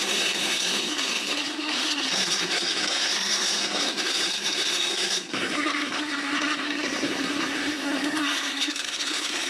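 Carolina vertical band saw cutting through a metal plate, its blade running steadily through the cut with a brief dip about halfway through.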